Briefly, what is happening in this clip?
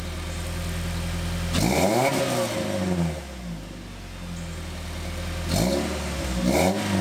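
1987 Toyota 4Runner's 22RE four-cylinder engine, built to stage 2.5, heard through a header, resonator, high-flow catalytic converter and Thrush 40 series muffler on 2.5-inch pipe.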